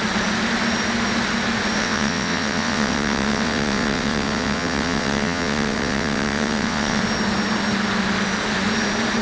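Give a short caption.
DJI F450 quadcopter's electric motors and propellers, heard from a camera on the drone itself: a steady buzzing hum that wavers a little in pitch, under a rush of wind noise.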